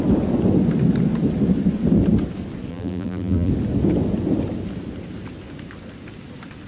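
Rain falling steadily with a long roll of thunder rumbling low. The thunder is loudest in the first half, swells once more around the middle and dies away over the last few seconds, leaving the rain hiss with scattered drop ticks.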